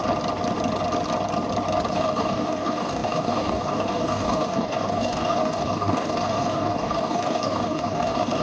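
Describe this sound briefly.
Commercial stand mixer running steadily, its beater whipping butter cream icing in a steel bowl: an even motor whine that does not change.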